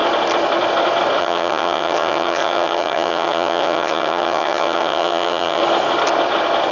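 Bridgeport vertical milling machine running steadily while a drill is fed into a bronze casting to drill and chamfer a hole. A faint high whine comes and goes, with a few light ticks; the owner knows the machine needs a new bearing.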